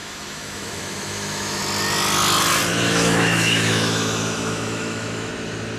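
A motor vehicle passing by: its engine grows louder to a peak about two and a half seconds in, then fades away, and the sound cuts off abruptly near the end.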